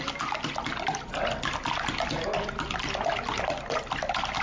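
Four raw eggs being beaten briskly with a silicone whisk in a ceramic bowl: a rapid, irregular run of wet slapping and sloshing strokes.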